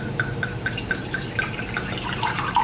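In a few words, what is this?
wine pouring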